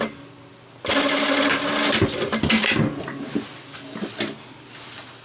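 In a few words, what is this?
sewing machine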